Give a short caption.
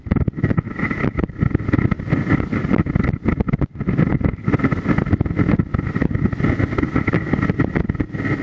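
Hero XPulse 200 4V motorcycle's single-cylinder engine running steadily as the bike is ridden, with a rapid, even pulsing.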